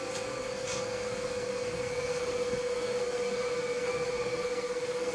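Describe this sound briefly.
Light clicks and taps of steel carrier tubing being handled and fitted on a bicycle frame jig, over a steady hum.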